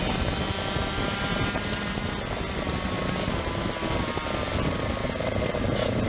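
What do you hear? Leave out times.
Racing kart engine running at high revs under full throttle, its buzzing pitch climbing slowly as the kart accelerates down the straight.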